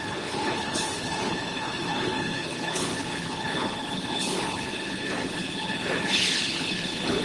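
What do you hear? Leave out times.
Toilet-paper and kitchen-towel production line machinery running.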